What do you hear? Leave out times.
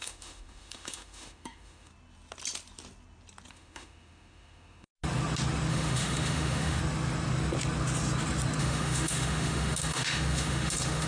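Slime squished, stretched and folded by hand, giving scattered small clicks and sticky crackling pops.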